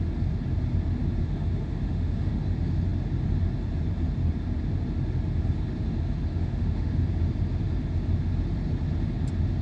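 Steady low rumble inside a car's cabin, with the engine idling while the car sits stopped.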